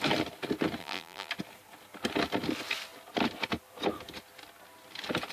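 Rummaging through things on a shelf overhead to pull out a hoverboard charger: irregular rustling and clattering of objects and cords, with one sharper knock about four seconds in.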